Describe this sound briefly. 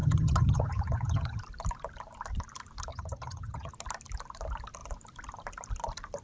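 Small fountain jet in a bird bath, water splashing and trickling steadily into the basin.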